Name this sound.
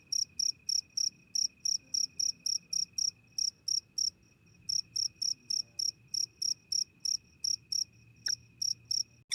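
insect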